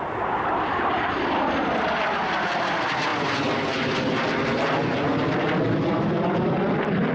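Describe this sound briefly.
F-16 fighter jet flying past.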